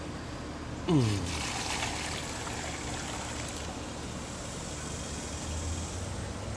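Wet black-powder slurry in alcohol being poured from a metal pot into a cloth-lined colander: a steady splashing, gushing pour that starts about a second in. The pour begins with a brief falling-pitched sound, the loudest moment.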